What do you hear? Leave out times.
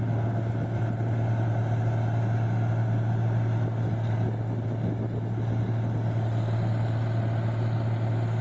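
New Holland 1545 combine harvester running steadily while harvesting rice: a constant engine drone with a strong low hum and a wash of machinery noise.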